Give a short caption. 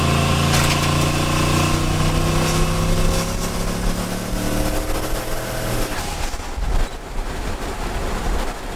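Turbocharged LS V8 of a single-turbo Chevrolet Silverado running low and steady.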